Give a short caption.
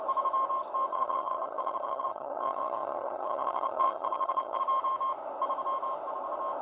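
Morse code from the M12 Russian number station: a tone of about 1 kHz keyed on and off in irregular dots and dashes, sending random letters and numbers. It plays over a steady hiss of shortwave band noise through a Tecsun H-501X receiver's speaker in upper-sideband mode.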